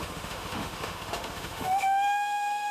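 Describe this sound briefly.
Vale of Rheidol narrow-gauge steam train on the move, with a steady running noise and scattered clicks of the wheels on the rails.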